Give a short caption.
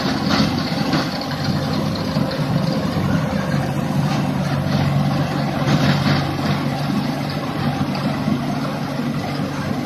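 Sonalika RX90 4x4 tractor engine running steadily under load while driving a Landforce PTO mulcher that shreds crop stubble, a low engine hum under a dense rushing whir.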